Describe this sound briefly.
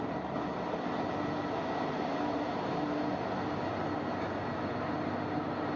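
Class 66 diesel freight locomotive running slowly past with its engine droning.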